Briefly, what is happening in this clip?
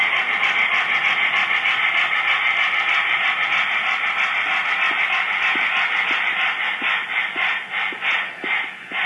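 Sound decoder of a Walthers Life-Like Norfolk & Western Y3 model steam locomotive playing steam exhaust chuffs through its small onboard speaker.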